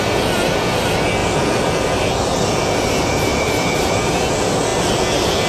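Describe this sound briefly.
Electric nail drill (e-file) whirring steadily as a sanding cap on its bit buffs down callus on the sole of a foot, with a faint whine that wavers slightly in pitch.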